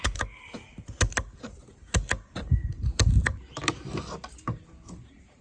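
Irregular sharp knocks and clicks of objects being handled, with a few heavier dull thuds around the middle.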